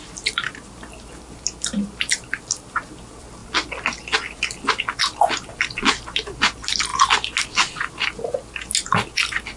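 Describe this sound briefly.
Close-miked eating of a fried chicken meal: a steady run of short, sharp wet clicks and crunches of biting and chewing.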